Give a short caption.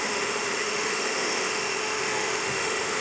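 Electric pressure washer running steadily, a motor hum and whine over the hiss of the water jet.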